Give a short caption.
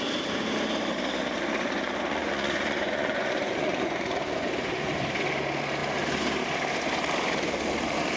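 Royal Navy Merlin (AgustaWestland AW101) helicopter flying low and close, its three turbine engines and rotors making a loud, continuous noise.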